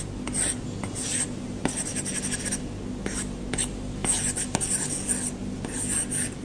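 Apple Pencil tip scratching across a matte PET paper-like screen protector in short separate strokes, a papery writing sound, with a few light taps of the tip. The sharpest tap comes near the end.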